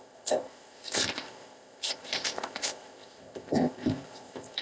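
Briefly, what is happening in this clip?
Irregular short clicks, crackles and rustles of hands handling cardstock and a small craft magnet, peeling its adhesive backing and pressing it down.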